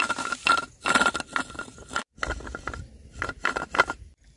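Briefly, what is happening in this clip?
A hooked fish thrashing on the line of a bamboo pole trap, heard as irregular short bursts of splashing and scraping noise with brief pauses between them.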